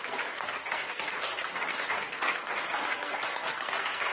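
Audience applauding steadily, with some hands clapping close by.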